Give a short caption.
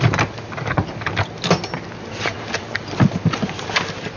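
Irregular knocks, clatters and rustles as hands rummage through the contents of an opened shipping crate.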